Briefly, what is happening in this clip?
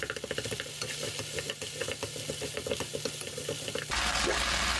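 Konjac fried rice sizzling in a hot nonstick wok as it is stirred.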